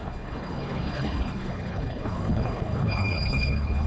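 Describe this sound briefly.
A motor vehicle passing along a city street.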